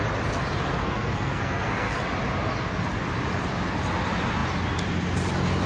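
Steady traffic noise with a low engine hum underneath.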